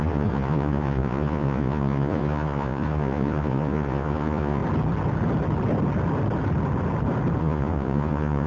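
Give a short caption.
A TVR Wedge's Rover-derived V8 engine heard from inside the car on the move, running steadily at cruising speed under a constant haze of road noise.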